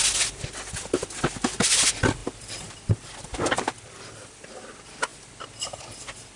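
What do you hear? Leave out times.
Wooden-free white rolling pin rolled back and forth over a sheet of pastry on parchment paper, with scraping and swishing of the paper over the floured board.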